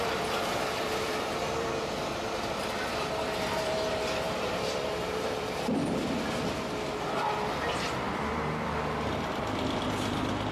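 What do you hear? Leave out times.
Volvo EW160B wheeled excavator's diesel engine running as it moves across the rubble, with steady metallic squealing tones that hold and shift in pitch and a few sharp clanks.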